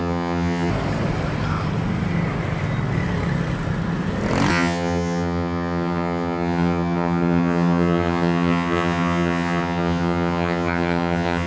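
Busy city street traffic heard from the sidewalk: a steady rumble of engines, with one vehicle passing close about four and a half seconds in, the loudest moment, and engine notes holding steady in the second half.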